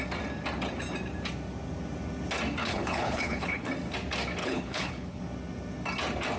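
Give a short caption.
Hitachi EX135 zero-tail excavator's diesel engine running steadily while the boom, arm and bucket are worked hydraulically.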